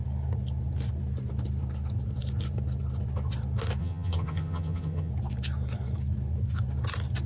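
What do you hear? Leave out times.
Close-up eating sounds: chewing and mouth noises while crab is eaten by hand, with scattered sharp cracks and clicks of crab shell being pulled apart.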